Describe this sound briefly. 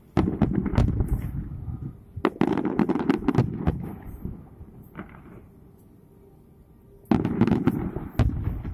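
Fireworks display.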